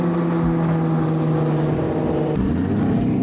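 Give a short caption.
Sport bike engine running steadily.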